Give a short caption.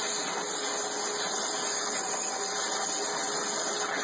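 Waterjet cutting machine running: a steady hiss of high-pressure water with a steady tone underneath.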